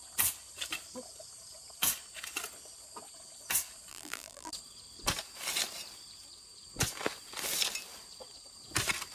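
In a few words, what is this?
hoe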